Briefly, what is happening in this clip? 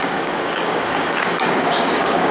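Light, irregular clicks and taps of a thin metal pick working cotton and acrylic resin around a TV speaker's voice coil, about nine in all, over a steady background hiss.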